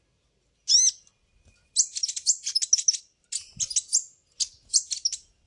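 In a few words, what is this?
sunbird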